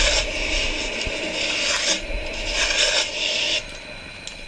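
Small hand shovels scraping and digging through shallow, crusty snow, in several rasping strokes about a second apart.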